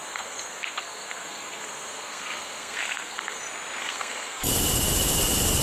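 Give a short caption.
Insects trilling steadily at a high pitch, with scattered faint ticks and chirps.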